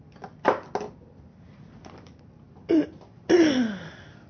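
A person coughing: two short coughs about a second in, then two louder ones near the end, the last drawn out and falling in pitch.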